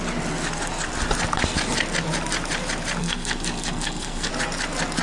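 Lop-eared rabbit chewing fresh grass blades: quick, crisp crunches, about five a second. A single sharp click about one and a half seconds in stands out above them.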